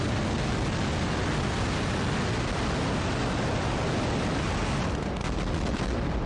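Hundreds of small ground fireworks going off together: a continuous dense barrage of bangs that merges into one steady loud noise, with a few separate bangs standing out near the end.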